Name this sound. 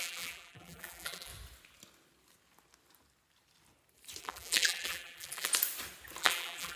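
slime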